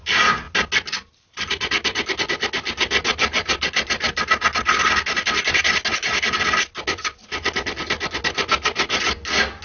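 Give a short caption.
Hand abrasion of a steel scissor blade. It starts as fast, continuous rubbing like an abrasive strip being worked back and forth.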